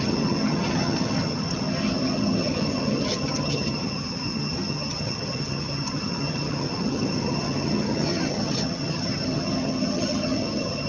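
Steady outdoor background noise: a continuous low rumble with a thin, steady high-pitched whine over it and a few faint clicks.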